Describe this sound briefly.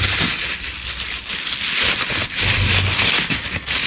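Bubble wrap and cardboard packaging crinkling and rustling as an ignition coil is lifted out of its box and unwrapped.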